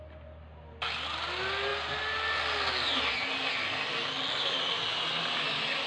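Electric sander switched on about half a second in and run over a wooden tabletop, a steady loud rush of sanding with a motor whine that wavers up and down in pitch. It breaks off abruptly near the end.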